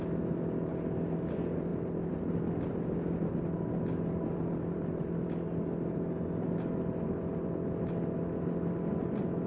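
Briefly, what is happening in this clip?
Kawasaki KLR 650's single-cylinder four-stroke engine running at a steady highway cruise, a constant drone holding one pitch, mixed with wind and road noise.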